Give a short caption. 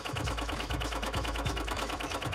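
Milling machine running a 4-inch face mill with only one insert at about 500 RPM.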